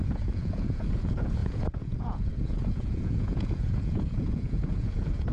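Wind buffeting the action camera's microphone during a fast mountain-bike descent, with the tyres rolling over a dry dirt trail and small clicks and rattles from the bike. A loud, steady rush with no let-up.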